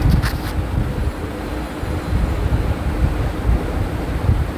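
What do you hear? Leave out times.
Wooden rolling pin rolling bread dough on a wooden board.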